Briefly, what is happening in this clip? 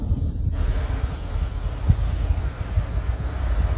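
Low rumble of wind and handling noise on the microphone.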